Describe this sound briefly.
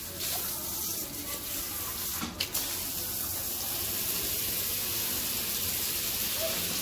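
A few knocks and clicks.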